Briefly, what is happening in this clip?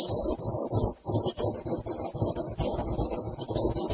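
A small steel clipper blade is rubbed back and forth on a 4000-grit Norton waterstone under light to medium finger pressure, giving a steady scraping of strokes.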